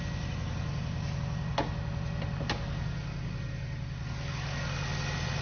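Subaru flat-four engine with an aftermarket exhaust idling steadily, with two sharp clicks about one and a half and two and a half seconds in as the hood is released and raised; after that the engine's hiss comes through more clearly.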